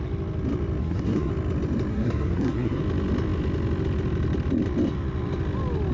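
An engine idling steadily close by, with a fast low pulsing.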